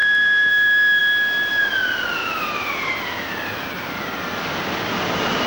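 A steady high whine that holds for about three seconds, then slides down in pitch and fades, while a rushing roar builds up underneath it: a Bessemer converter in its blow, with sparks pouring from its mouth.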